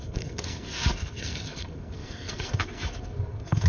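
Flat stones being lifted off the cover of a small oil seep pit, knocking and scraping against the rock: one sharp knock about a second in and a quick cluster of knocks near the end.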